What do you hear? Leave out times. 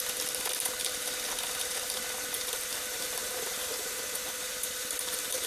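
Screwdriver driving small screws into a plastic fan housing and hands handling the wire grille: scattered light clicks and ticks over a faint steady hum.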